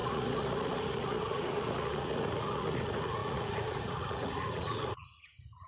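Motorcycle engine running steadily while riding, with wind rush over it; the sound cuts off suddenly about four and a half seconds in.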